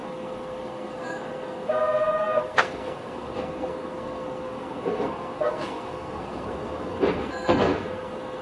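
Station platform sound beside a stationary Kobe Municipal Subway 1000 series train standing with its doors open: a steady hum, a short buzzing tone about two seconds in ending with a click, and a few scattered knocks and clacks later on.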